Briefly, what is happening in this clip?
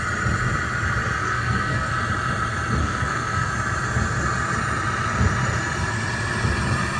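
An old tractor engine running steadily at an even speed, with a constant whine and hiss over a rough low rumble.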